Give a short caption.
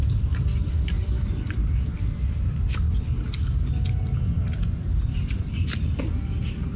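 Steady high-pitched drone of insects that never lets up, over a low rumble of background noise.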